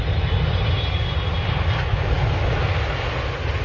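Twin-engine jet airliner passing low over the runway just before touchdown: a steady deep engine rumble with a high whine that fades about halfway through.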